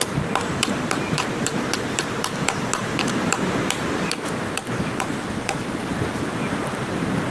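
A knife chopping at a coconut to crack it open: about eighteen sharp knocks, three or four a second, slowing a little and stopping about five and a half seconds in.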